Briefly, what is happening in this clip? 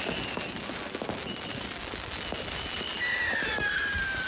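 New Year's Eve fireworks: rockets and firecrackers going off in a steady run of irregular bangs and crackles.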